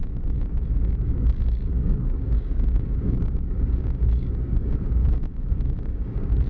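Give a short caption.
Car driving along a narrow road.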